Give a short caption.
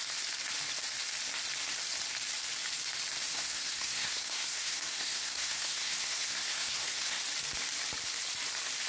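Beltfish pieces shallow-frying in hot oil in a pan, a steady, even sizzle as they cook toward crispy.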